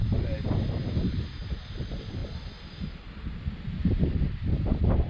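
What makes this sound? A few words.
wind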